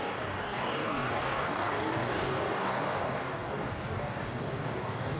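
Road traffic noise: a steady wash of vehicle noise with a low engine hum that grows a little stronger in the second half.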